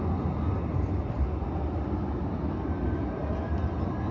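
TriMet MAX Siemens SD660 light rail cars passing close by, a steady loud rumble of steel wheels running on street track.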